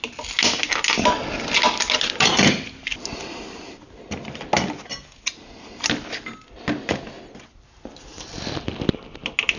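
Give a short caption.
Scattered small clicks, snips and plastic rustles of hands cutting and fitting corrugated plastic wire loom over wiring.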